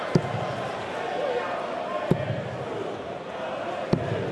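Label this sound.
dartboard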